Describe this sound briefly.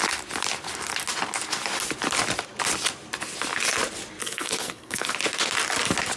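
Wrapping paper crinkling and rustling in dense, irregular crackles as hands unfold a paper-wrapped parcel.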